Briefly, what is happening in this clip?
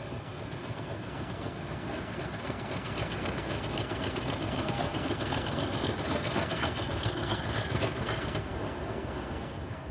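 Diesel locomotive running with a train.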